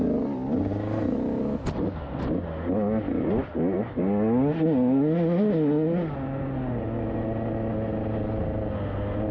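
KTM 85 dirt bike's two-stroke engine revving up and down over and over while riding, then holding a steady pitch from about five and a half seconds in. Two sharp knocks about one and a half seconds in.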